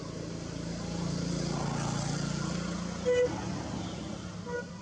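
A motor vehicle passing, its steady engine drone swelling and then easing off, with a short horn toot about three seconds in.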